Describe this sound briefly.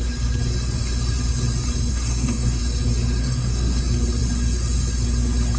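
Steady background hum and hiss, with a few faint, light ticks of metal tweezers touching the stainless steel caseback of a watch.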